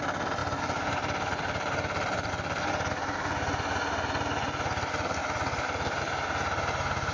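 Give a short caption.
Single-cylinder diesel engine of a two-wheel hand tractor running steadily under load as its rotary tiller chops through clods of soil.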